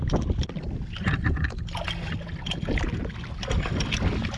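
Wind buffeting the microphone over water splashing and scattered knocks as a hooked speckled trout thrashes at the surface and a landing net is dipped into the water.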